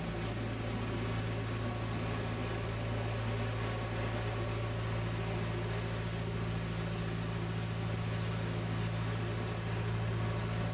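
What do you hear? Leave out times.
Narrowboat's diesel engine running steadily, an even low drone that holds the same speed throughout.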